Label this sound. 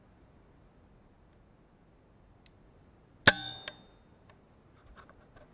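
air rifle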